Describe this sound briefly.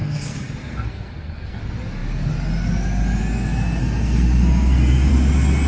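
Peterbilt 320 refuse truck's engine running as the truck moves off, with a few short hisses.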